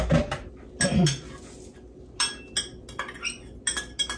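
Containers and a utensil being handled at a kitchen sink: a couple of dull knocks, then a quick run of sharp, ringing clinks from about halfway through, as the lye is added to the ice cubes.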